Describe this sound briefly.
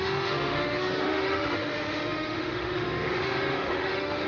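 Porsche 911 GT3 Cup race cars' naturally aspirated flat-six engines running hard, several at once, their pitch rising and falling through gear changes and pass-bys.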